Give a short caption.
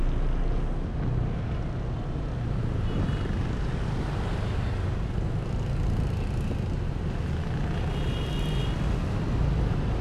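Steady low rumble of a running vehicle engine and street traffic, with wind on the microphone. A few short, faint high-pitched tones sound over it.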